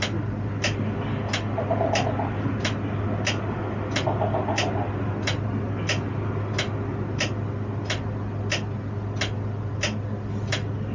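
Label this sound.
turn signal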